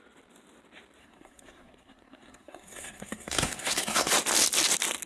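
Dry straw bedding rustling and crackling close to the microphone. It is faint at first, then a loud burst of dense crackling starts about three seconds in and stops just before the end.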